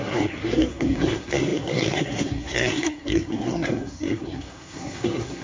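A pen of piglets grunting and squealing together in a continuous chorus, hungry and waiting for their soaked bran.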